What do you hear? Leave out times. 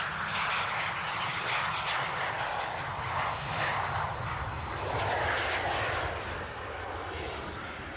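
Jet aircraft passing the airfield: a loud, steady engine roar with a high whine slowly falling in pitch.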